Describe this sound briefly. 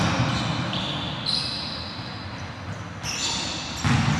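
Live basketball game on a hardwood court: the ball bounces, sneakers squeak in short high chirps scattered throughout, and players call out now and then.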